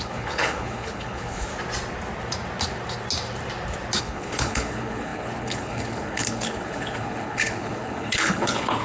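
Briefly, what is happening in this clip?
Eggs being cracked into a small bowl: scattered light taps and clicks.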